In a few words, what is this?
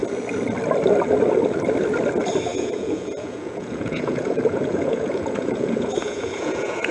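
scuba bubbles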